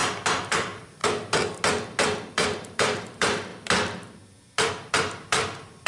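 Claw hammer tapping repeatedly on the edge of a clamped, glued wooden frame-and-panel assembly, about three sharp taps a second with brief pauses, to seat the rail-and-stile joints tight.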